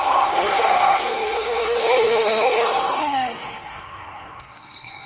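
Xiaomi Coclean portable handheld vacuum cleaner running: its motor whine climbs to a steady pitch and holds. About two and a half seconds in it is switched off and the whine falls away as the motor spins down. A click near the end, then the motor starts up again with a rising whine.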